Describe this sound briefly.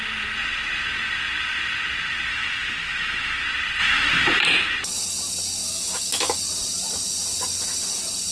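Hand soldering of wires onto a small circuit board: scattered short clicks and taps from the iron and wires being handled, over a steady hiss.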